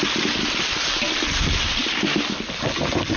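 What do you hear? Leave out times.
Blue crabs sizzling as they are sautéed in a large wok over a wood fire, with a metal spatula and ladle scraping and clattering against the pan.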